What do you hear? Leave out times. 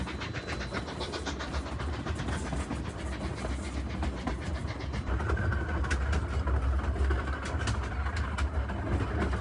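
Narrow-gauge steam train running: a steady low rumble.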